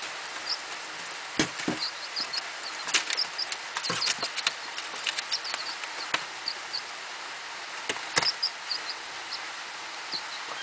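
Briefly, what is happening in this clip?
Two-day-old pheasant chicks peeping, short high cheeps scattered throughout, with sharp taps here and there from the chicks on the newspaper floor, over a steady hiss.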